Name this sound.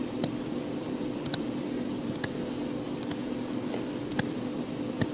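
clicks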